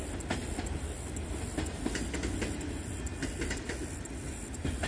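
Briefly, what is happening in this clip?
Freight train's autorack cars rolling past, steel wheels clacking on the rails over a steady low rumble.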